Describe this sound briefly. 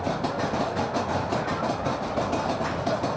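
Mine-train roller coaster train clattering on its steel track during the ride, a continuous rattle of rapid, closely spaced clicks.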